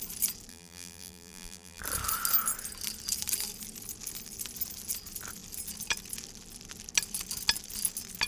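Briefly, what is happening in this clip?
Hand-made foley effects: scattered small clinks, jangles and rustles.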